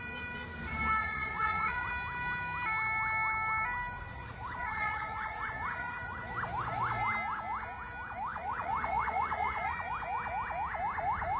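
Vietnamese fire truck siren: a two-tone hi-lo wail alternating about once a second. From about five seconds in, a rapid rising yelp joins it, its sweeps quickening to three or four a second and growing louder near the end.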